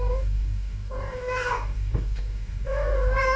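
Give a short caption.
Female cat in heat calling.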